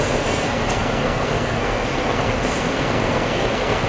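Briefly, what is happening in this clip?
New York City Subway E train running through a tunnel, heard from inside the car: a steady loud rumble and rattle of the wheels on the track.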